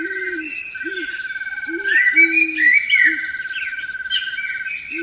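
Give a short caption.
A nature ambience of insects chirping in a steady, evenly spaced rhythm over a fast high pulsing, with bird chirps and a repeated lower croaking call.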